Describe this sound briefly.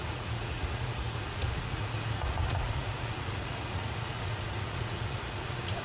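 Yakisoba noodles being stir-fried in a pan, a spatula stirring and scraping through them.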